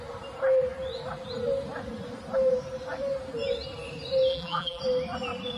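Birds calling in an outdoor ambience: short repeated calls recurring every second or so, with faster high twittering chirps joining from about the middle.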